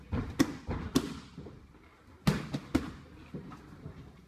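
Strikes landing on hand-held strike pads: a run of sharp smacks in quick combinations, about half a dozen in all, the loudest about two and a half seconds in.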